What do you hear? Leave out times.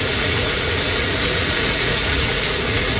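Venison steak sizzling in a hot pan, a steady hiss.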